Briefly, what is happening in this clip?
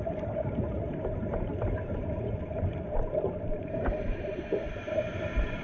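Underwater ambient sound picked up by a dive camera: a steady low drone with scattered sharp clicks and a few short gliding tones.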